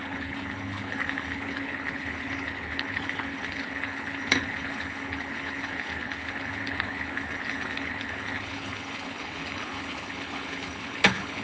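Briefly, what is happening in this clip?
Food frying in a pan with a steady sizzle. A handful of sharp clacks from a cooking utensil striking the pan fall in the first two thirds.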